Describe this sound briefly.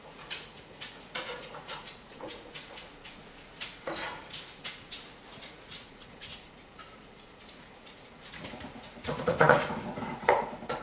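Chef's knife dicing sweet potato on a wooden cutting board: irregular knocks of the blade on the board.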